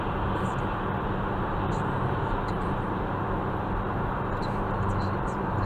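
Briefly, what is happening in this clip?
Steady road and engine noise heard inside a Ford Focus Mk2 cruising at motorway speed: an even tyre roar with a low, constant hum underneath.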